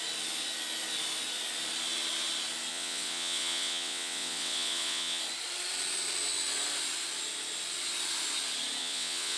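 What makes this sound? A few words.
polisher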